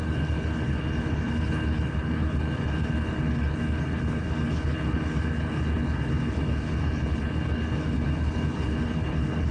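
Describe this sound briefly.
Airbus A320 turbofan engines at climb thrust heard from inside the cabin by the wing: a steady low rumble under a buzzsaw drone, many steady tones stacked together, from the engine fan blade tips running faster than sound.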